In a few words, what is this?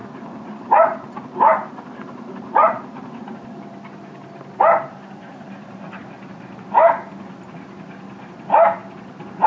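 dog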